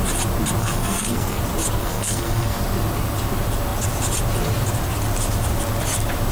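Felt-tip Sharpie marker writing on paper: a run of quick, short scratchy strokes as numbers and letters are written out, over a steady low hum.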